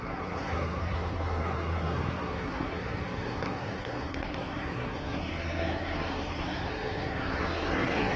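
A steady low mechanical drone, with a faint whine joining about five and a half seconds in and a couple of light clicks near the middle.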